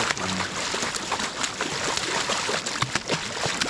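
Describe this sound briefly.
Water splashing and sloshing in quick irregular slaps over a steady rush of river: a hooked coho salmon thrashing in the shallows as it is grabbed by the tail.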